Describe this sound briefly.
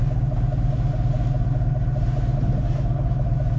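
An engine idling steadily: a constant low drone with a fine, rapid pulse and no change in speed.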